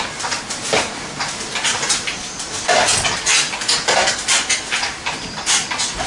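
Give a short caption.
Scattered light clicks and knocks from a plastic Graco baby swing as a toddler climbs about in its seat and grabs its tray and frame.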